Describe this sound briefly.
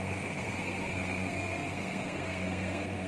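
Kubota rice combine harvester running steadily while harvesting: a constant engine drone with a high whine from the cutting and threshing machinery over it.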